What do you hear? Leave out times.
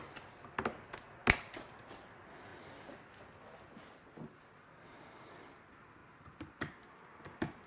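Scissors snipping through gutter guard mesh, cutting it into strips.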